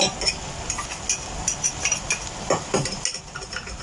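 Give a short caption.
A metal table knife scraping tomato puree out of a small plastic tub over a steel saucepan: a string of irregular scrapes and light clicks.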